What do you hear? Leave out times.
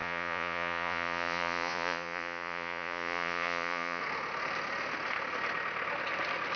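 JCB backhoe loader's diesel engine running steadily as the loader works, with a few short knocks from its bucket and arm.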